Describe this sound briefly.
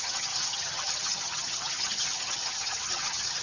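Running water trickling and splashing steadily, an even hiss that does not let up.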